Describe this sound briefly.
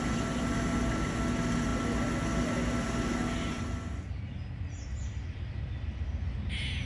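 Reef aquarium equipment humming steadily.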